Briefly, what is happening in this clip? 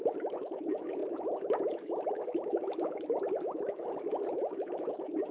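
Water bubbling steadily, a dense, unbroken stream of small bubble pops, as in a bubbling aquarium.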